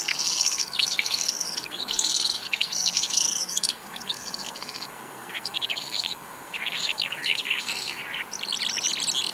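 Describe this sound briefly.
Calandra lark singing.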